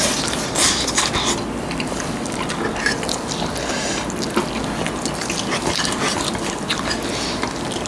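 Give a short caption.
Several people biting and chewing crispy fried chicken and French fries, with scattered short crunches throughout.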